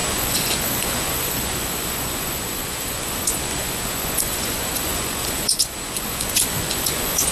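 Scattered small clicks and taps of hands handling a small external microphone and its plastic parts. The loudest is a sharp click a little past the middle, over a steady hiss with a faint high whine.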